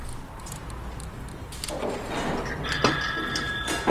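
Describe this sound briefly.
Hands working on a metal switch panel: small scattered clicks and taps as parts are handled at the toggle switch.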